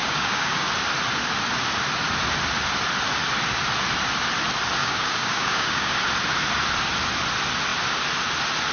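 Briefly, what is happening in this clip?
Heavy tropical downpour pouring onto roofs and a flooded yard, a steady dense hiss.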